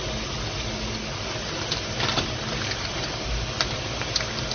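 Food sizzling faintly on a flat-top electric griddle: a low, steady hiss with a few small crackles, a cluster about two seconds in and more near the end.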